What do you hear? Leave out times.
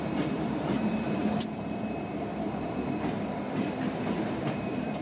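Union Pacific EMD SD70M diesel locomotive approaching at low speed and rolling past close by, its engine rumble growing steadily louder until it is alongside.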